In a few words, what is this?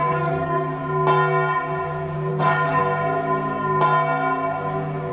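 church bell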